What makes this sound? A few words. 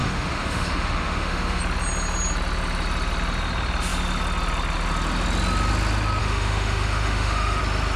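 truck engine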